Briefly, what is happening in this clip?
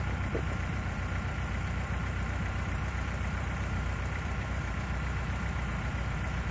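Narrowboat's diesel engine running steadily under way, an even low thrum.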